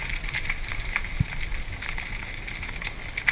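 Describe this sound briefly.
Underwater kelp-forest ambience: a steady crackling and fizzing, the snapping of shrimp, with scattered sharper clicks and a low rumble.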